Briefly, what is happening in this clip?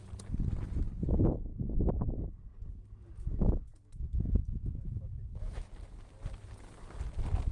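Instant dome tent being handled: its fabric rustling and crinkling, with repeated low thumps as the folded tent and its frame are moved about.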